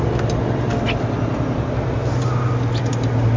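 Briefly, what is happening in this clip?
Truck's diesel engine droning steadily under load as the truck labours up a steep climb, with a few light ticks over it.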